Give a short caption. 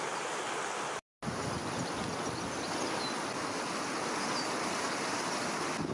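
Steady rush of fast-flowing hot-spring water, with a stream running over rocks.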